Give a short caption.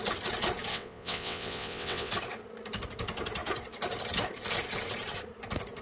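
Woodturning lathe running with a gouge cutting into a spinning glued-up wooden blank: a steady motor hum under a dense, rapid rattling hiss of the tool cutting.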